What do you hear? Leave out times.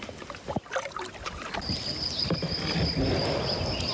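Kayak paddle strokes splashing and dripping in calm river water beside the boat.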